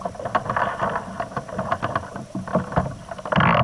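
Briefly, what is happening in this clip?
Sea water slapping and splashing against a plastic kayak's hull as it moves through choppy water, mixed with scattered small clicks and knocks.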